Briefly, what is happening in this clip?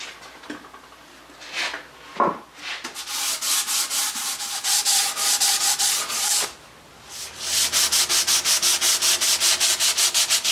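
Sandpaper rubbed by hand quickly back and forth over the wooden edge of a tabletop, a fast, even rasping hiss.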